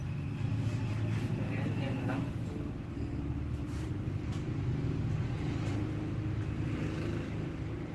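Motorcycle engine idling steadily.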